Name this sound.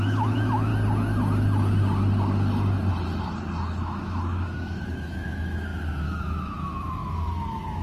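fire engine siren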